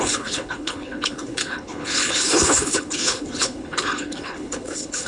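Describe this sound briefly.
A person chewing and tearing roast chicken meat apart by hand: many short sharp clicks of mouth and meat.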